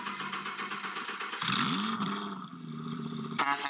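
Vehicle engine running, its pitch swooping up and back down about one and a half seconds in, then a loud vehicle horn blast near the end.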